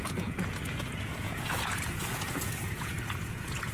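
Hands working in wet grass and mud, with scattered small clicks, rustles and light splashes. A steady low wind rumble on the microphone runs under them.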